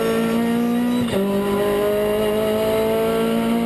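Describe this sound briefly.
Renault Clio Cup race car's four-cylinder engine under hard acceleration, heard from inside the cockpit. Its pitch climbs steadily and drops sharply at each of about six upshifts.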